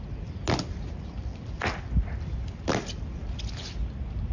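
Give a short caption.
Honor guards' drill strikes.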